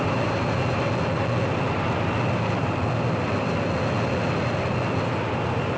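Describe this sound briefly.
Rocket engine firing on a static test stand: a steady, unbroken rush of noise that holds an even level throughout.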